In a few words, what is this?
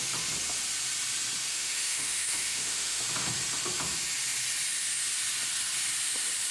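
tire deflating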